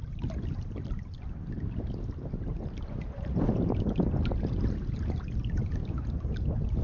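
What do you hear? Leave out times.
Wind buffeting the microphone with a steady low rumble, over small waves slapping against a fiberglass bass boat's hull.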